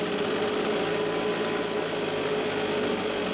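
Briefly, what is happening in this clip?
Husqvarna 150BT backpack leaf blower's two-stroke engine, just rebuilt with a new piston and cylinder, being started.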